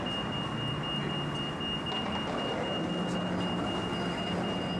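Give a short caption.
Town-centre road traffic: cars driving past and idling, a steady rumble of engines and tyres.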